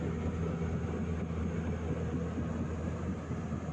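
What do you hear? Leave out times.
Hyundai Robex 215 excavator's diesel engine running steadily under load, with a dense, fast clatter over its hum.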